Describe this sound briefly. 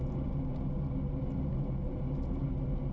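Steady rumble of a bicycle rolling along a paved trail, with wind and road noise on a bike-mounted camera and a constant low hum running under it.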